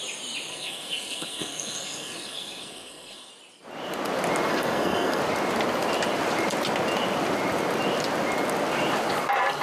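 High, faint chirping calls of birds and insects for the first few seconds. After a cut, a campfire crackles with a steady hiss and scattered pops, and there is one sharper knock near the end.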